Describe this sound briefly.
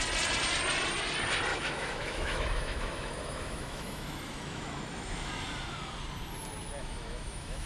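Radio-controlled model jet flying past.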